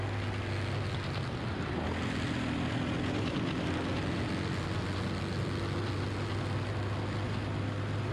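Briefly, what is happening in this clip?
Endurance kart engine on a flying lap, revving up and down in long sweeps as it accelerates out of corners and lifts off for the next ones. A steady rush of noise runs underneath, as heard from a camera mounted on the kart.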